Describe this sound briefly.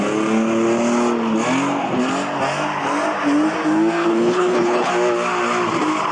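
BMW E36 sedan drifting: the engine is held at high revs while the rear tyres slide and skid on the asphalt.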